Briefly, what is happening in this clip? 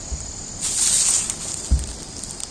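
Insects chirring steadily at a high pitch.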